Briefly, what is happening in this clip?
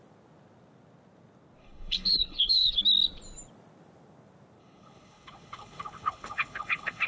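Gray catbird singing a string of separate phrases with short pauses between them, imitating other birds.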